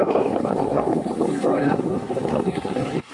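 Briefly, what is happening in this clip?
Wind buffeting the camera microphone, a rough, unevenly pulsing rumble.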